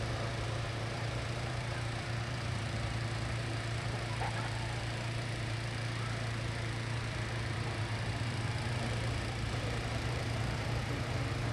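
Steady low engine drone with an even rushing noise over it, unbroken throughout.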